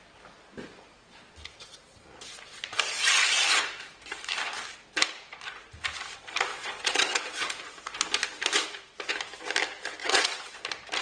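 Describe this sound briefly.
Printed photographs and paper being torn, rustled and laid down on a large paper sheet: irregular ripping and crinkling.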